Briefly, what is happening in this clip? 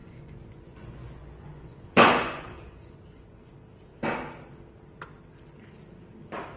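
Several sudden knocks and rustles as stiff sheets of tofu skin are handled and laid on a stainless steel tray.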